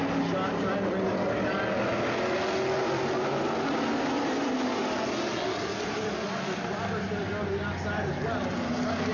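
A pack of street stock race cars running together on a dirt oval, their engines racing under throttle with the pitch rising and falling as they go through the turn.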